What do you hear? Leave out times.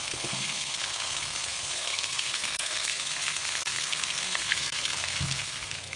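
Marinated fish pieces sizzling and crackling as they shallow-fry in hot oil in a pan, a dense steady spatter of fine pops.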